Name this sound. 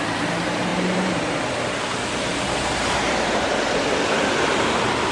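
traffic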